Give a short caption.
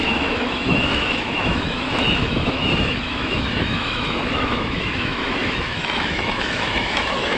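Electric mountain bike ridden along a dirt trail.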